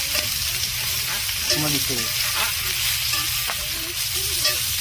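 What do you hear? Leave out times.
Whole raw shrimp sizzling in butter in a cast-iron skillet over charcoal, with metal tongs clicking against the pan as the shrimp are turned.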